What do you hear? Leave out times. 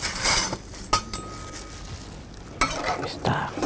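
A spoon stirring a paprika sauce, scraping and clinking against the bowl, over the sizzle of food frying.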